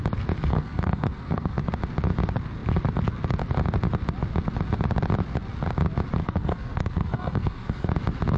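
A fireworks display going off: a dense, rapid crackling of many small pops and bangs each second, over a low rumble.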